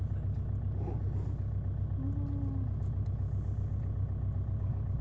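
An engine idling steadily, a low hum with an even pulse. A short low tone sounds about two seconds in.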